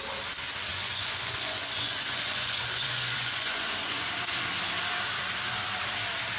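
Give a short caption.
Small electric motor and wheels of a BTTB TT-scale model locomotive running along the track: a steady hissing whir with a faint wavering whine and a few short clicks.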